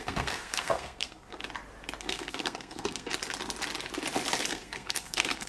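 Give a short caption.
Packaging crinkling and rustling in short, irregular crackles and scrapes as items are handled and lifted out during unboxing.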